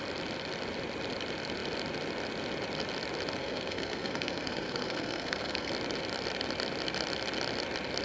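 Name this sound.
motorcycle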